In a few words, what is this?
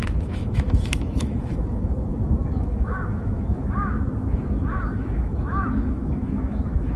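crow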